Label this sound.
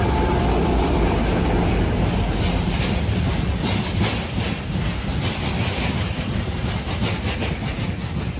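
freight train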